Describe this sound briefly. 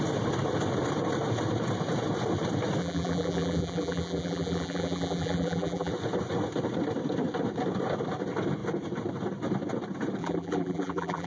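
Automatic car wash heard from inside the car: water spray rushing and drumming on the windshield and body.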